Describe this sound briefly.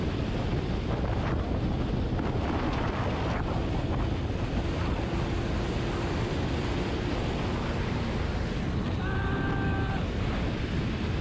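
Motorcycle engine running on the move, its pitch rising and falling with the throttle.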